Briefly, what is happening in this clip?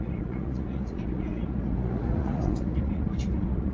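Steady engine and road rumble inside a moving taxi's cabin, picked up by a dashcam microphone, with scattered small clicks throughout.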